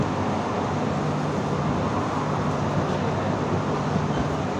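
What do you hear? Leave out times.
Steady city traffic noise with a low, even hum underneath.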